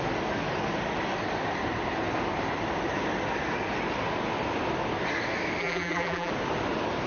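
Go-kart engines running at race speed on an indoor track, blending into a steady, loud drone that echoes in the hall. A higher whine rises briefly about five and a half seconds in.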